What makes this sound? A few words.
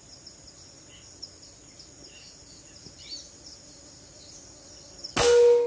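air rifle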